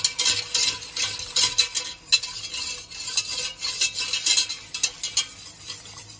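Wire balloon whisk scraping and clicking against the sides and bottom of a stainless steel saucepan in quick, uneven strokes, whisking milk into a butter-and-flour roux for a béchamel sauce.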